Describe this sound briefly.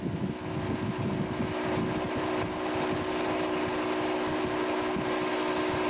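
Towboat's engine running steadily while pulling a tube, with a rushing of wind and wake water over it; the engine's pitch shifts slightly a couple of times.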